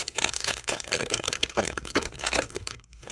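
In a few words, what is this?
card pack wrapper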